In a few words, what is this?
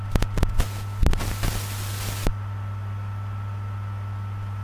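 electrical hum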